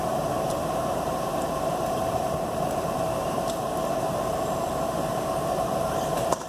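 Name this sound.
machine hum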